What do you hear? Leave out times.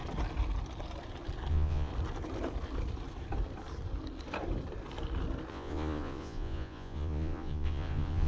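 Orbea Alma mountain bike riding over a rocky trail, heard through an action camera's microphone: steady rumbling wind buffeting on the mic over the crunch of tyres on rock. A few sharp clicks and knocks from the bike stand out.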